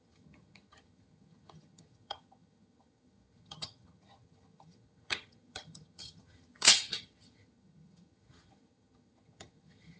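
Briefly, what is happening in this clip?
Small metal watch parts and watchmaker's hand tools clicking, tapping and scraping on the bench.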